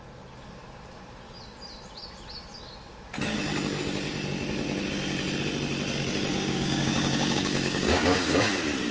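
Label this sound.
chainsaw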